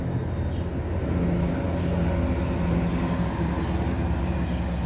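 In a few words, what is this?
traffic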